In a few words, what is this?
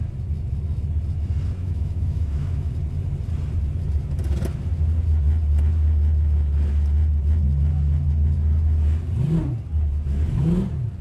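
car engine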